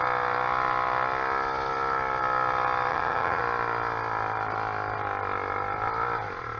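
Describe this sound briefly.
Motorized bicycle's small engine running while riding, its pitch rising and falling slowly with throttle and road speed; it starts abruptly at the outset.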